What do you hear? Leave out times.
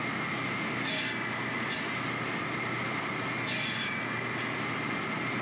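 An engine-driven machine running steadily with a high whine.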